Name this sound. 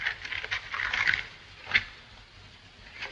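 paper rustling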